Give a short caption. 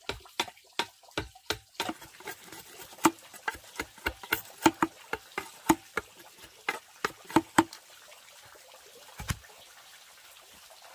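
Machete chopping into a green bamboo tube.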